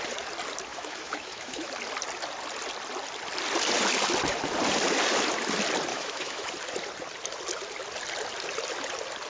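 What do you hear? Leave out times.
Shallow river current rushing and rippling over stones.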